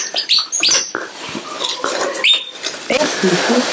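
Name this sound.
monkey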